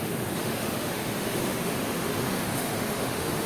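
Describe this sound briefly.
Steady rush of water pouring through the sluice gates of a river weir.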